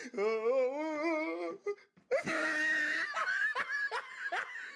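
People laughing: a long wavering drawn-out laugh, a brief pause, then a loud shrill burst of laughter breaking into quick short laughs.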